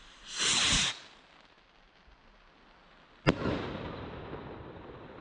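A firework rocket launching with a short, loud whoosh, then about three seconds later a single sharp bang as its shell bursts, the bang trailing off in a long echo.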